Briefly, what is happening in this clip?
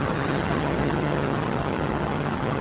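Breaking sea waves and shore surf.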